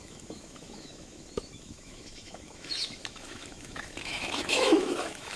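Flour tipped into a large pan of simmering milk and butter, then stirred in with a perforated metal ladle, with small ticks and soft rustling throughout. A louder, scraping swell comes about four and a half seconds in.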